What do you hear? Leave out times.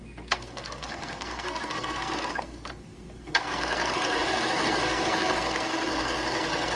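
Bernina sewing machine stitching two seams.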